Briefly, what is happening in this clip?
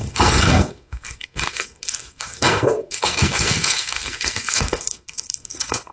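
Plastic packaging and a paper receipt rustling and crinkling as they are handled and pulled out of a cardboard box.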